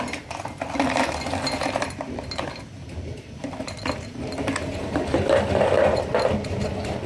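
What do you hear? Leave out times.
Glass tea glasses, a metal tray and a glass sugar bowl clinking and knocking as they are set out and handled.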